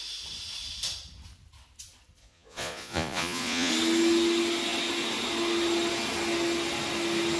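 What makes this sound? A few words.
vacuum cleaner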